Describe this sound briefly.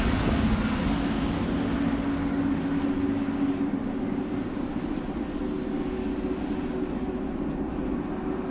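Steady running noise of a moving passenger train heard inside the coach: an even rumble with a faint steady hum.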